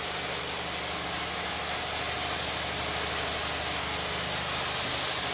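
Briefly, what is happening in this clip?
Biomass gasifier power plant machinery running steadily.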